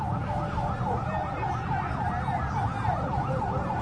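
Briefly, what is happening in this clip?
Fire truck siren on a fast yelp.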